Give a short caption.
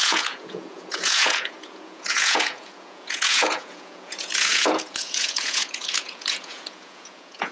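Chef's knife slicing through crisp romaine lettuce on a wooden cutting board.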